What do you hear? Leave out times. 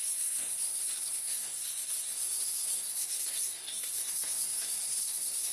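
Wire brush scrubbing light surface rust off a steel wheel hub face in quick repeated strokes, along with the hiss of aerosol brake parts cleaner spray, while the hub is cleaned ready for a new brake rotor.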